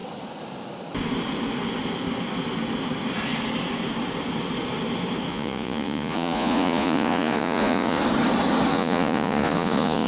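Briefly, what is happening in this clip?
Steady aircraft engine noise on a flight line, shifting from shot to shot.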